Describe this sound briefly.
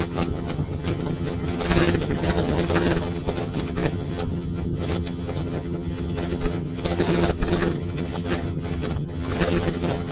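Wind buffeting the microphone, with rattling knocks and scrapes from riding over a rough dirt track.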